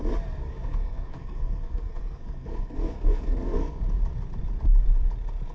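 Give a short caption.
KTM XC-W 300 two-stroke single-cylinder dirt bike engine revving up and down under way, the pitch climbing and falling several times as the throttle is worked. Knocks and clatter from the bike over rough trail ground.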